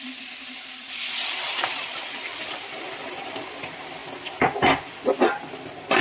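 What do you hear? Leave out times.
A brief sizzling hiss as liquid hits the hot electric griddle pan of dumplings.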